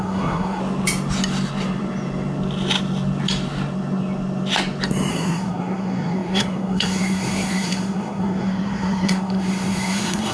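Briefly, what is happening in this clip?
Carving knife paring thin slices from a wooden figure.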